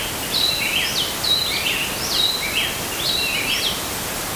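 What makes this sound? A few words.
bird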